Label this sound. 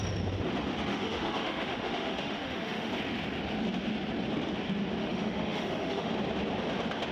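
freight train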